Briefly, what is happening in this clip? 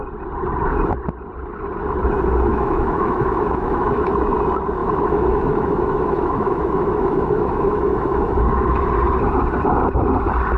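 Creek water rushing and gurgling, heard underwater through a submerged Nikon AW110 camera's housing as a muffled, steady rumble.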